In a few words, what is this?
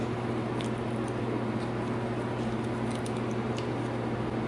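screwdriver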